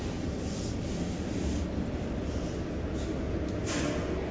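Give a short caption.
A steady low rumble of ship machinery carried through the steel hull. A few brief scuffs and knocks come from boots on the steel spiral stairs going down into the cargo hold.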